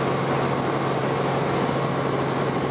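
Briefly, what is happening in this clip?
Robinson R44 helicopter's six-cylinder Lycoming piston engine and rotors running, heard from inside the cabin as a steady drone with several held tones.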